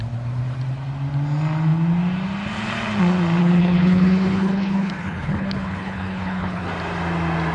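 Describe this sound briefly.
Straight-piped exhaust of a BMW 335i's turbocharged inline-six, loud, revving up and falling back again and again as the car drives down the road. There are abrupt breaks between passes.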